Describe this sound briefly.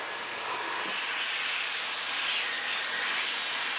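Nilfisk GM80 canister vacuum cleaner running, a steady motor whine over loud rushing suction air that shifts as the hose nozzle is worked along furniture.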